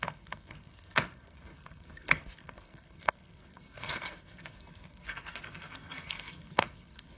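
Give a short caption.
Shih Tzu gnawing on a pig's leg: sharp, irregular cracks and crunches of teeth on the chew, with rougher bouts of chewing and scraping in between.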